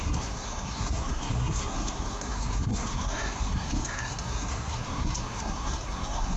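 Footsteps on a paved path: irregular soft slaps and clicks over a low rumble.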